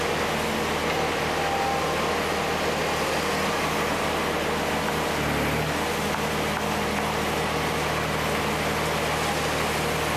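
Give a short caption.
Diesel engine of a tracked hydraulic excavator running with a steady low drone over a constant hiss.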